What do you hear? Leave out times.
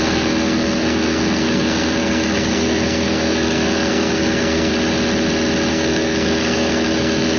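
A 1946 Stinson 108's Franklin six-cylinder engine and propeller droning steadily in flight, heard from inside the cabin. The power setting holds constant, with no rise or fall in pitch.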